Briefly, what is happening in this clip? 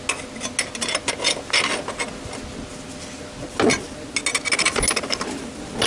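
Metal spark plug wrench clinking and knocking as a spark plug, threaded into a repair insert, is tightened into the aluminium cylinder head. The clicks come in irregular clusters, a few louder knocks early on and a quick run of small clicks and rattles in the later part.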